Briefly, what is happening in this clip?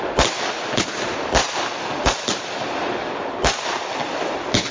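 Alone Megabanger 16-shot firework cake firing.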